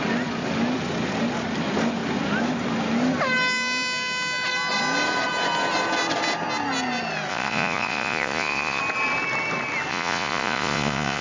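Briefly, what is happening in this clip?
Demolition derby car engines running and revving with the knocks of collisions, over crowd noise.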